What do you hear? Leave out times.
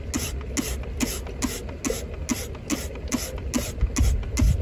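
Hand pump bottle pumping water through a filler tube into a small live-steam locomotive's boiler.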